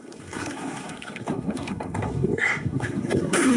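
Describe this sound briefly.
Icy water sloshing around a man as he ducks fully under in a hole cut in sea ice and comes back up.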